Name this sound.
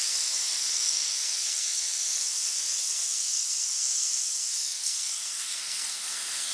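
hiss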